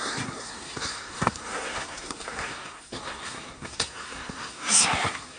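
Footsteps on a snow-dusted stone path, faint irregular steps about twice a second, with a short hiss about four and a half seconds in.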